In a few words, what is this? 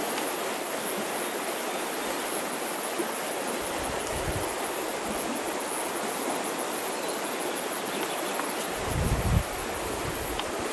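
stream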